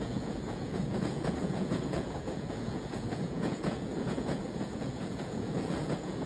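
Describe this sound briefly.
Two New York City Subway trains passing close by each other, their steel wheels clattering over the rail joints with a steady rumble.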